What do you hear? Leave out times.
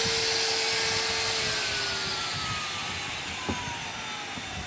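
A DeWalt compact router runs with a high whine as it trims the edge of a plywood boat frame.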